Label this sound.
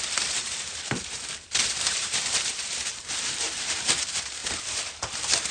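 plastic wrap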